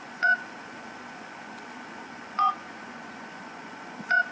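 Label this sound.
phone keypad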